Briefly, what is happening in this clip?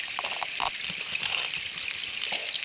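Flowing river water heard underwater.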